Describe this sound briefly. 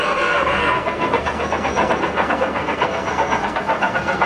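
HO-scale model trains running on a layout: a steady fast clatter of wheels on the track as a long intermodal train behind an orange diesel passes close.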